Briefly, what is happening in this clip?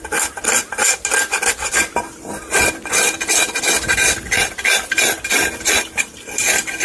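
Cicadas buzzing in a rapid, pulsing rasp that runs on without let-up.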